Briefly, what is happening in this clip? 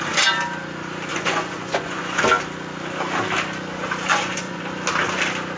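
Shovel and trowel scraping and knocking as wet concrete and soil are packed around a quartzite rock set upright in a hole, in irregular scrapes and taps, over a faint steady low hum.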